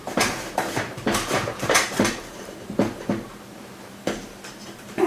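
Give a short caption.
Irregular clicks, knocks and scrapes of hard plastic and aluminium, about a dozen in all: 3D-printed PLA mounting brackets being forced onto the 3D printer's aluminium V-slot rail and the aluminium LED light housing being fitted between them.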